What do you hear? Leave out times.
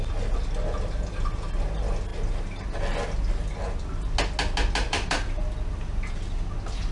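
Red wine trickling and dripping through a sieve and funnel into a glass demijohn, with a spoon stirring in the sieve to keep it from plugging with grape solids.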